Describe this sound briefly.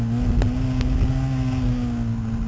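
Peugeot 306 RS race car engine heard from inside the cabin at racing speed.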